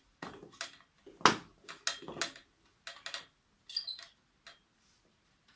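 Power cord and plug of a 1954 Vactric R45 upright vacuum cleaner being unwound from the hooks on its handle, knocking against the handle in a run of light, irregular knocks and clicks that stops about five seconds in.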